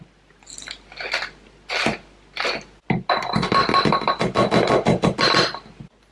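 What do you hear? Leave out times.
Spices shaken from a glass jar and a shaker into a plastic jug: runs of quick rattling taps and clinks, with a few knocks before them.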